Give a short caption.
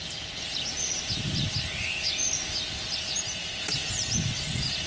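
Birds chirping in short, rapid calls, with a few sharp clicks.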